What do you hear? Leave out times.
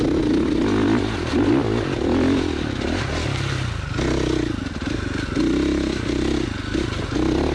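Husqvarna FX 450 four-stroke single-cylinder dirt bike engine pulling along a rough singletrack, its pitch rising and falling over and over as the throttle is opened and rolled off. Frequent knocks and rattles from the bike going over the bumpy trail.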